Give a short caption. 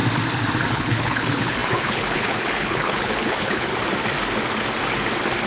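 Bacon strips sizzling on a grill grate over charcoal: a steady hiss.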